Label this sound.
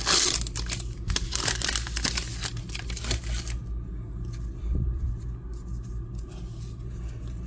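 card pack wrapper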